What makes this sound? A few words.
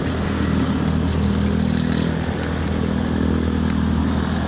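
tractor engine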